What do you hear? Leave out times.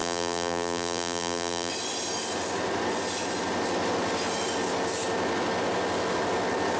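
A moving train heard from on board: a steady, loud rumble and rush of steel wheels on rail.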